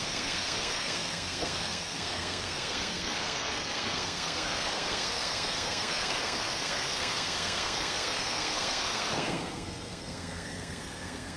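Plasma cutter cutting a steel plate, a loud steady hiss that cuts off about nine and a half seconds in. A quieter steady hum is left after it.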